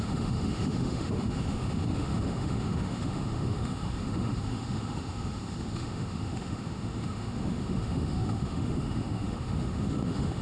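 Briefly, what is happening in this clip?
Steady low rumble of wind and road vibration picked up by a handlebar-mounted GoPro Hero 2 on a moving bicycle, mixed with the noise of car and truck traffic passing close alongside.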